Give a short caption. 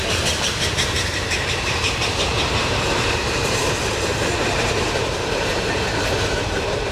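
Freight train cars (covered hoppers, coil cars and tank cars) rolling past close by: a steady rumble of steel wheels on rail.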